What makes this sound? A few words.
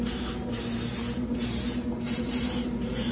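cooking spray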